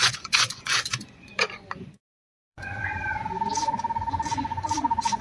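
Crisp clicks as fresh taro flower stalks are sliced into rings on a boti blade, the pieces dropping into a steel bowl. After a brief cut to silence, a steady, fast-pulsing high trill runs for about three seconds, with more soft cutting clicks beneath it.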